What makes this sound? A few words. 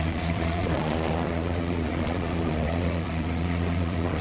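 car engine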